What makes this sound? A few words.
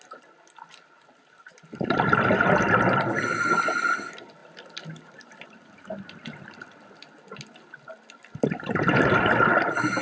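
scuba bubbles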